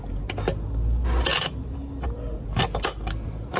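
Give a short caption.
Irregular metallic clicks and clinks of Suzuki RM85 gearbox gears and shafts being handled and fitted into the engine's crankcase half, some in quick clusters.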